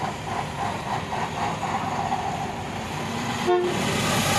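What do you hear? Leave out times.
John Deere 595D wheeled excavator's diesel engine and hydraulics working as it loads soil into a dump truck.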